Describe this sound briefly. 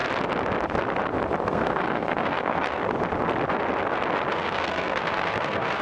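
Steady, loud wind noise buffeting the microphone of a camera carried on a moving motorcycle, covering the engine and road noise underneath.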